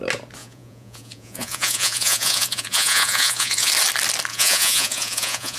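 Metallic foil wrapper of a Topps Chrome baseball card pack being torn open and crinkled by hand: a dense crackling rustle that starts about one and a half seconds in.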